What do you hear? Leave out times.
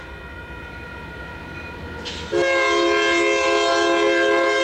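Union Pacific SD70M diesel locomotives' air horn sounding as the train nears the crossing.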